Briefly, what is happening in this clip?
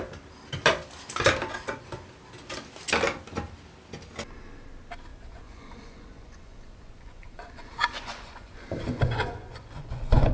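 Clicks, clatter and knocks of a blue plastic electrical outlet box being handled and set against a wooden 2x4 stud.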